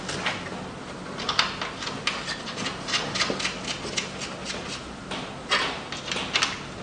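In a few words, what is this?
nuts and studs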